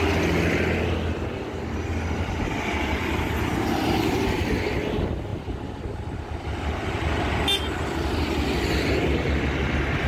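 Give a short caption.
A procession of tractors and road vehicles driving past one after another on a road run, the engines swelling and fading as each one goes by.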